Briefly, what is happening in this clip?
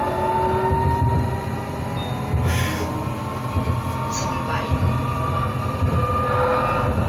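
Electric tram's traction drive whining as it pulls away.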